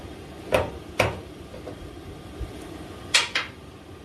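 Sharp metal-on-metal clanks as a steel track bar's rod end is knocked against its clevis mount while being fitted: three knocks in the first second and a bit, then two close together about three seconds in.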